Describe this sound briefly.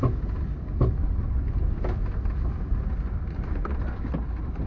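Vehicle driving slowly over a rutted dirt road, heard from inside the cabin: a steady low engine and road rumble with frequent knocks and rattles as the body jolts over the ruts.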